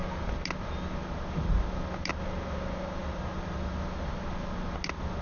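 Computer mouse clicking three times, with sharp single clicks spread a second or more apart, over faint room hum.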